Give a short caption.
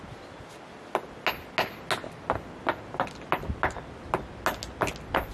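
A small hand tool tapping on stone.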